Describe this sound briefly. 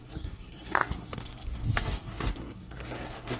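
Scattered clicks, taps and rustles of handling: voltage regulators and their corrugated plastic wire loom being picked up, moved and set down on a concrete floor.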